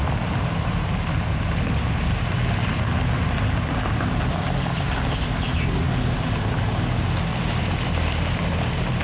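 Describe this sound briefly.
Car engines running at low speed as several cars pull slowly onto a gravel drive and park, a steady low sound throughout, with indistinct voices in the background.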